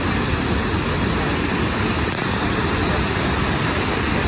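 Waterfall's water rushing, a steady even roar of falling water.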